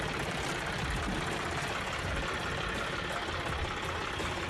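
John Deere 5310 tractor's three-cylinder diesel engine running steadily at low speed, close by.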